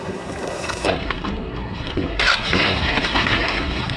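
Freshwater drum thrashing at the surface beside a boat while held on a fish gripper, splashing water; the loudest splash comes about two and a half seconds in.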